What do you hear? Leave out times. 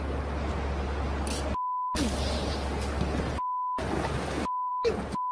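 Censor bleeps.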